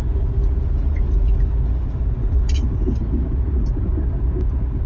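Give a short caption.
Car driving on a wet road: steady low road and engine rumble.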